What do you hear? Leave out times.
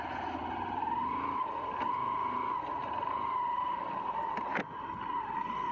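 Motorcycle riding along a rough dirt road, heard from a camera on the bike: engine and road rumble under a steady high whine that wavers slightly in pitch.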